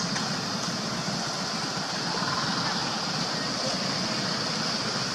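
Steady outdoor background noise with a constant high hiss and a low rumble, without distinct events.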